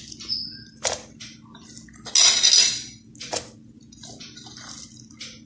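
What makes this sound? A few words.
pots and utensils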